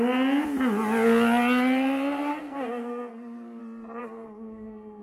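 Kawasaki ZX-25R's 250 cc inline-four accelerating hard, its high-pitched note climbing, dipping briefly twice at upshifts and climbing again. About three seconds in it grows fainter at a steady pitch.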